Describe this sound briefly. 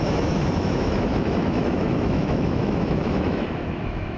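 Wind rushing hard over the microphone of a camera on a moving vehicle, easing off several times. In those lulls a steady low engine hum comes through.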